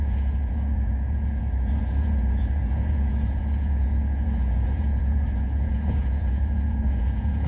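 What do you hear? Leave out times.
City bus driving, heard from inside the cab.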